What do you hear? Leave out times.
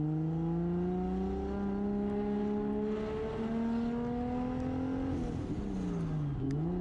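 Single-turbo 2JZ straight-six of a 1995 Toyota Soarer driving through the R154 manual gearbox, heard from inside the car.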